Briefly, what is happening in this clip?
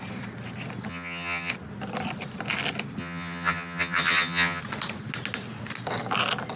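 Steel skimming spoon clinking and scraping against a crucible of molten metal as dross is skimmed off.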